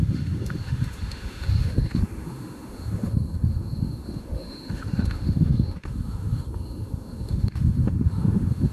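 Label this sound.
wind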